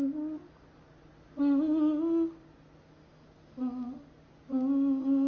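A woman humming a short tune: four notes, the first and third short, the second and last held for about a second.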